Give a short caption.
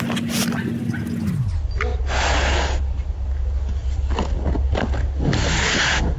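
Dog digging at a gopher hole, its claws scratching and scraping in loose dry dirt.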